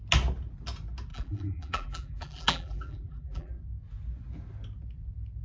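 Irregular sharp metallic clicks and clinks of a hand wrench on a chainsaw's engine as fasteners are cracked loose, the loudest about half a second in and again about two and a half seconds in.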